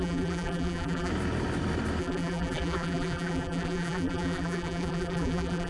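A steady low engine hum, like an idling vehicle, with a single faint click about two and a half seconds in.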